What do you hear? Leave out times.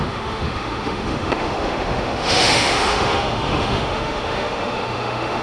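Motorcycle engine running at steady cruise with wind and road noise, heard from the rider's position.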